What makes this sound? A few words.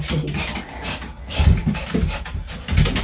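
dog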